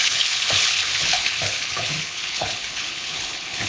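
Sliced onion and bell peppers sizzling in oil in a frying pan, a steady hiss, while a wooden spatula stirs them, knocking and scraping against the pan every half-second to second.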